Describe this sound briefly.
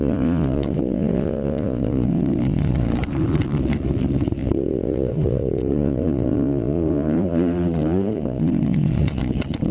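Dirt bike engine revving hard, heard from on board the bike, its pitch climbing and dropping again and again as the rider accelerates and backs off around the track.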